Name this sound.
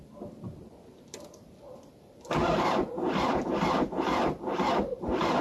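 car engine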